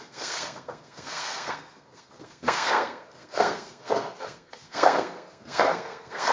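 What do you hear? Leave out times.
A roll of lining paper being rolled back on itself across a wooden pasting table, a series of papery rubbing swishes as the hands press and roll it, which takes the curl out of the paper.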